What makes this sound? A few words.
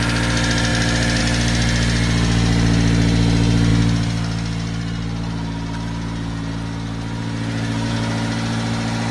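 truck engine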